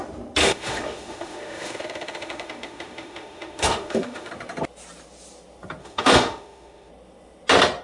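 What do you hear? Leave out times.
Refrigerator doors and clear plastic storage bins and containers being handled on the fridge shelves: a series of separate sharp clacks and knocks, about a dozen.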